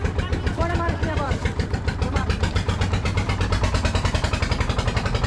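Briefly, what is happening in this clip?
A fishing boat's engine running with a fast, even chugging.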